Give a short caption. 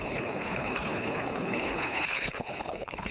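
Surf breaking and white water rushing and splashing around the bow of a sea kayak, heard from a camera on the deck, with wind buffeting the microphone.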